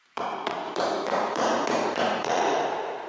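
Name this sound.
taps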